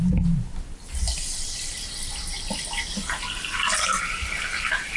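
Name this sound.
pouring water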